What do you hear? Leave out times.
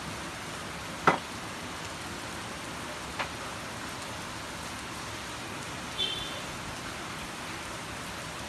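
Steady heavy rain falling outside. Three sharp knocks sound over it.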